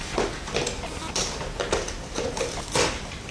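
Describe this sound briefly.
A cat biting and tearing at the edge of a cardboard box it sits in.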